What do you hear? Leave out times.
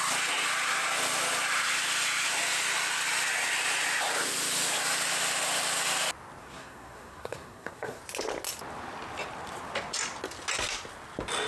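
Pressure washer running, its jet hissing steadily as it blasts grime off car suspension and transmission parts, with a low steady motor hum underneath.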